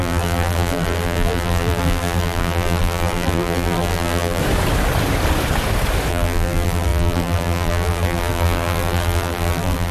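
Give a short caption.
Wind buffeting the microphone over surf washing against shoreline rocks: a loud, steady rush that is strongest in the low end.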